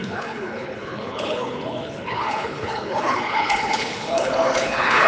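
Voices calling out during a fencing bout, over fencers' feet thudding on the piste; about four and a half seconds in, applause and cheering break out as a touch is scored.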